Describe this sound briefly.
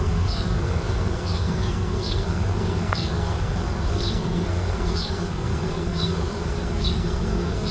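Outdoor ambience.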